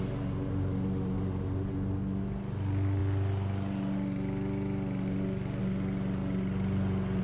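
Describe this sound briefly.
Toro 22-inch Recycler walk-behind lawn mower running steadily with a loud, even hum.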